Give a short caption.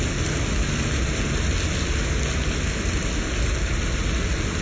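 Steady rain falling hard, with a low rumble underneath.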